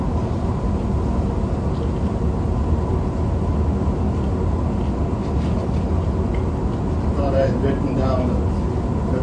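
Steady low rumble of room noise in a lecture hall, with a thin steady hum over it. A faint voice murmurs briefly near the end.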